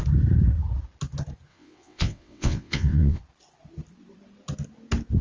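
Typing on a computer keyboard: a dozen or so sharp, irregular keystrokes in short runs with pauses between them, some with a dull thud.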